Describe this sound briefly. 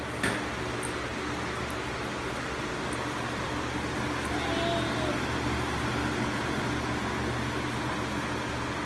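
Lasko wind machine fan running steadily: an even rush of air over a constant low motor hum.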